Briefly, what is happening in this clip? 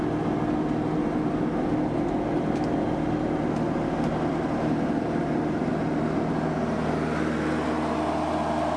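Vimek 404 T3 harvester's engine and hydraulics running steadily as the crane and harvester head are worked, heard mostly from inside the cab.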